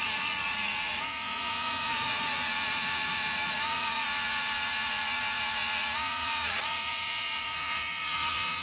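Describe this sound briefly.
Harbor Freight rotary tool spinning a small abrasive polishing wheel against a gold grill to polish out scratches.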